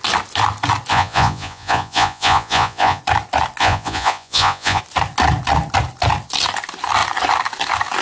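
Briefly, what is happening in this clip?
Wire whisk beating egg, oil and sugar in a plastic bowl.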